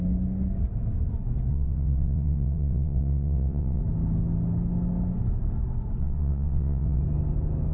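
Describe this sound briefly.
2001 Audi S4's 2.7-liter twin-turbo V6 heard from inside the cabin, first running evenly at low speed.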